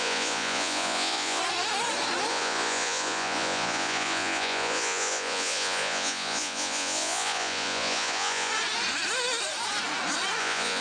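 Several 1/8-scale nitro off-road buggies' small two-stroke glow engines running around the track together, their high-pitched whines overlapping and constantly rising and falling as they rev up on the straights and back off into the corners.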